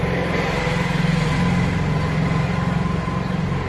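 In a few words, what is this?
vehicle engine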